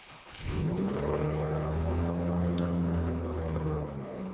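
2015 Subaru WRX's turbocharged FA20DIT flat-four, fitted with an aftermarket titanium exhaust, starting up: a brief crank, then the engine catches under half a second in and flares to a high, loud idle. It settles to a lower idle about three and a half seconds in.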